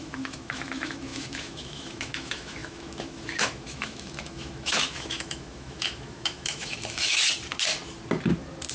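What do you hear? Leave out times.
Paper being handled and torn as a taped kraft-paper envelope is worked open by hand: irregular crinkles, rips and small taps.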